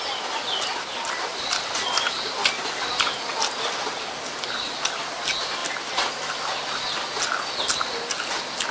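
Close-up chewing of fried stuffed tofu and raw chili: irregular wet mouth clicks and lip smacks over a steady hiss, with short high chirps scattered throughout.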